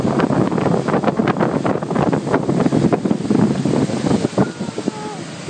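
Wind buffeting the microphone on a moving wakeboard boat, over the rush of water from the boat's wake. The buffeting eases off about three-quarters of the way through.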